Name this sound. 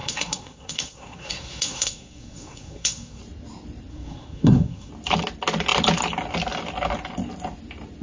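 boiling water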